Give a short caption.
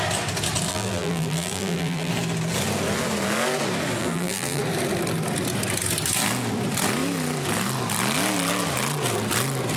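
Open-class off-road buggy engine revving hard on a hill climb.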